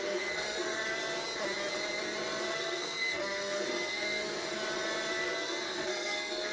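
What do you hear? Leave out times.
Superkart's two-stroke racing engine at high revs, heard from onboard.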